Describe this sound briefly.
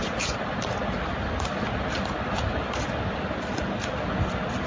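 Tarot cards being shuffled and handled.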